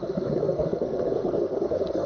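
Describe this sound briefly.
Scuba diver breathing through a regulator underwater.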